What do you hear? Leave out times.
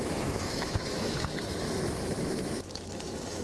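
Steady hiss of a Primus gas canister stove burner, with moon snail pieces sizzling in butter in the pan on top.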